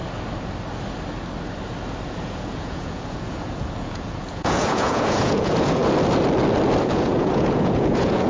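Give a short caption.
Blizzard wind blowing steadily.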